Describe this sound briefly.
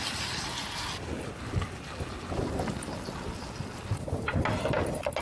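Pork, sliced onion and lemon sizzling in a hot double-sided sandwich pan over a camping gas stove.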